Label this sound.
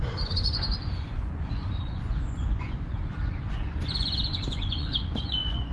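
bird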